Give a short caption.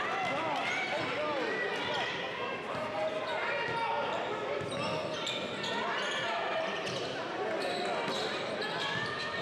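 A basketball being dribbled on a hardwood court during play, with players' and spectators' voices calling out around it.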